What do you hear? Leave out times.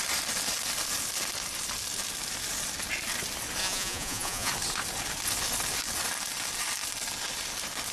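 Shirokoro horumon (pork intestine) sizzling on a wire grill over a wood fire.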